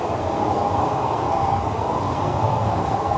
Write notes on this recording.
Deer, badgers and other woodland wildlife go about there business at 1am.